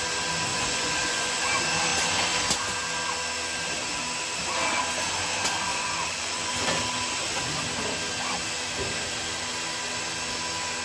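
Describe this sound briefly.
Morbidelli Powerflex S through-feed drilling machine running: a steady mechanical whine with several held tones over a hiss, broken by a few sharp clicks and knocks.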